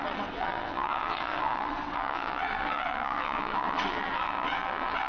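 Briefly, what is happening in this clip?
A dog barking again and again, with people's voices underneath.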